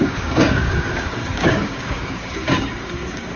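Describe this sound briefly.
Oigawa Railway E34, an ex-Seibu E31-class electric locomotive, rolling slowly over yard track with a low rumble.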